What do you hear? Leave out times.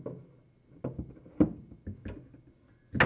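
Wire freezer shelves knocking and clicking against their supports as they are set back in place in a refrigerator's freezer compartment. A string of about ten short knocks.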